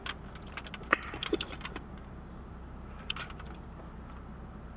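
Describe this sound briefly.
Scattered light clicks and knocks from a plastic protein shaker bottle being drunk from and handled, over a steady low hum in a car's cabin.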